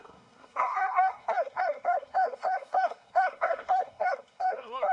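Dog yelping and whining in rapid repeated high calls, about four a second, after a softer drawn-out whine at the start.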